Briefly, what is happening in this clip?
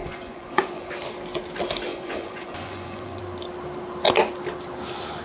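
Knife carving a roast goose on a wooden cutting board: soft squishy cutting through meat and skin, with a few sharp clicks and knocks.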